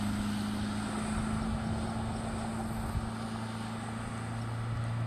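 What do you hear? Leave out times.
Outboard motor running at speed.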